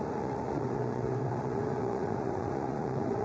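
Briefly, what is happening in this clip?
Diesel engine of an Aebi Viatrac road tractor running steadily as it pushes a snow plough, heard from inside the cab.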